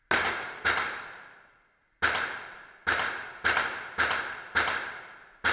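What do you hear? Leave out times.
Suppressed 9mm short-barreled rifle (a Quarter Circle 10 with an Octane suppressor) firing about two dozen shots in three quick strings.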